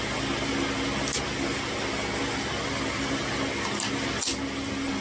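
Ruger 10/22 rifle being handled, its magazine and action worked: a light click about a second in, then two sharper metallic clicks close together later on, the second the loudest. A steady low hum runs underneath.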